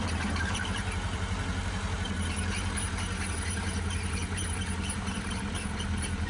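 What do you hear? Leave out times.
Komatsu D20P bulldozer's diesel engine running at a steady pitch, swelling slightly in loudness now and then.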